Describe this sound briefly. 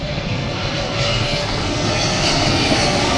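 Boeing 777 twin-engine jet airliner on landing approach, gear down, its engine noise growing steadily louder as it comes nearer, with a faint whine slowly falling in pitch.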